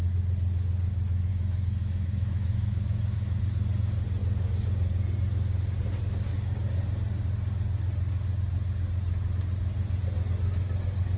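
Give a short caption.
A train passing close by: the steady low rumble of CSX diesel locomotives pulling away, with the passenger cars rolling past on the rails.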